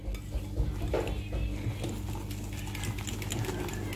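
Hand wire whisk beating chocolate cake batter in a glass bowl: rapid, irregular clicks and scrapes of the wires against the glass, over a low steady hum.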